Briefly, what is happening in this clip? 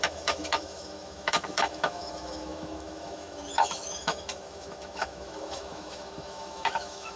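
Wooden rolling pin working dough on a board.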